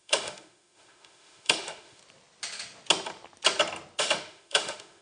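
Synchronome electromechanical bell sequencer running: its mechanism gives a run of sharp clacks, each with a short ring, settling into about two a second after the first couple.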